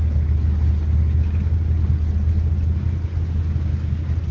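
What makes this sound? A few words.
vehicle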